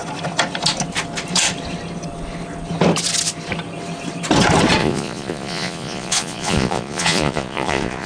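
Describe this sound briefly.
Hand ratchet clicking rapidly as the bolts holding the pump to the pressure washer's engine shaft are backed out.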